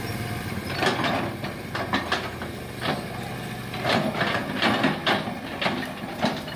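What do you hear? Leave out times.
Kobelco Yutani SK045 hydraulic excavator's diesel engine running steadily under work, with scattered knocks and clatter as the bucket digs and scrapes through ground, stumps and roots.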